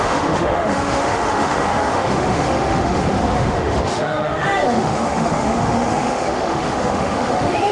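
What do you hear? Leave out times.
Loud, steady wind rushing over the microphone of a camera carried on a moving electric bike.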